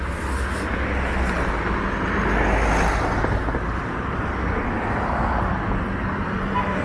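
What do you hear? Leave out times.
Steady city road traffic, cars passing, with a gusty low rumble of wind on the microphone.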